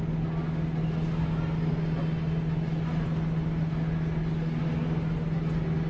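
A steady low hum with one constant tone, over an even hiss of room noise.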